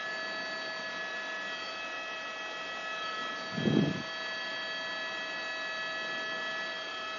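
Steady helicopter cabin noise picked up through the crew's headset microphone: a constant whine made of several fixed tones over a faint hiss. A brief low thump about three and a half seconds in.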